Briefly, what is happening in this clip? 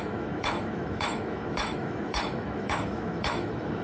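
Ball-peen hammer striking a red-hot steel nail on an anvil as it is forged flat into a letter-opener blade.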